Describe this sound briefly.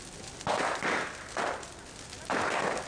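Large bonfire of stacked wood burning.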